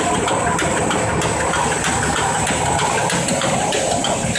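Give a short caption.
Automatic napkin tissue making machine running: a steady mechanical din with rapid, evenly repeating clicks from its printing, embossing, folding and cutting sections.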